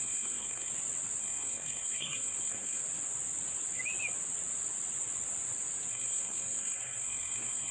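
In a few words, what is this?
insect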